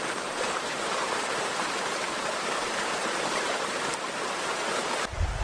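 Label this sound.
waterfall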